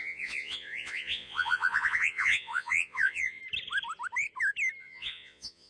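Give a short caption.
Wild birds chirping and singing: a busy run of varied calls, fast trills and quick repeated notes.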